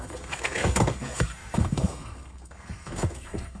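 Handling and movement noises: several sharp knocks and rustles bunched between about one and two seconds in, then quieter rustling, as someone shifts about in the seats and moves the phone.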